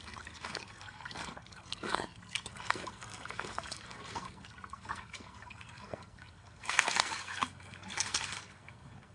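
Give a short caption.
Pool water lapping and trickling as an English pointer paddles across a swimming pool.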